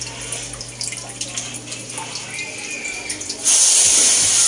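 Pancit noodles sizzling loudly on contact with a hot wok: a sudden hiss starts about three and a half seconds in, swells again a second later and slowly fades.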